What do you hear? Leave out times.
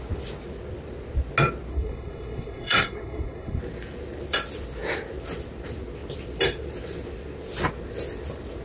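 Tableware clatter.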